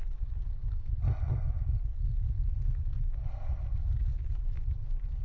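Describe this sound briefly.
Steady low rumble of wind buffeting the action camera's microphone while riding along a dirt track.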